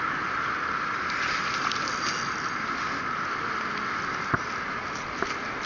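Steady rush of fast river water churning over and below a low dam, with a few sharp clicks in the second half.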